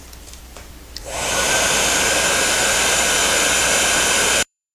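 A 1.32-kilowatt heat gun starts about a second in and runs with a steady rush of blown air and a thin high whine, blowing hot air onto heat shrink tubing on a screwdriver shaft. The sound stops suddenly near the end.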